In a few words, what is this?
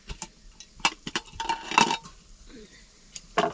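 dishes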